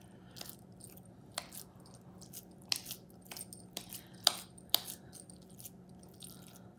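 Raw ground beef being rolled and pressed between the palms into a burger patty: soft, irregular wet clicks and smacks, with a few sharper ones about two and a half to four and a half seconds in.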